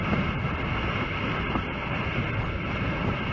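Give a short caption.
Steady rush of wind and water from a slalom windsurf board sailing at speed, heard close on a board-mounted camera's microphone, with a faint steady high hum running under it.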